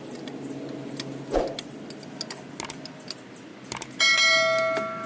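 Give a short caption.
Wrench work on the backplate bolts of a truck's steering knuckle.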